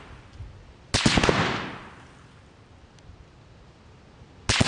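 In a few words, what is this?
automatic gunfire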